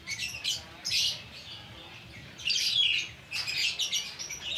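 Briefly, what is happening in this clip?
A flock of caged lovebirds chirping and squawking together.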